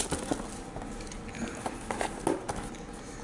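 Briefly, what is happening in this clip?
A cardboard trading-card hobby box and its wrapping being handled and opened by hand: rustling and small clicks.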